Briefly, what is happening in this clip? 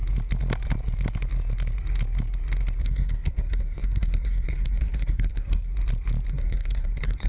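Road bike rolling over a gravel track: a steady low rumble of tyres on loose stones and the bike shaking, with scattered knocks from bumps in the surface.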